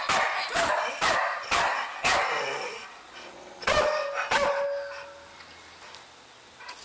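A dog barking in a rapid run of about seven barks, roughly two a second, then two more barks after a short pause.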